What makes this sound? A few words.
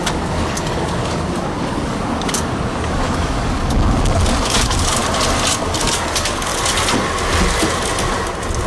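tornado wind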